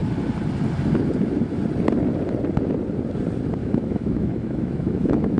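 Wind buffeting the microphone over a Subaru Outback's boxer engine running as the car pulls away through soft sand.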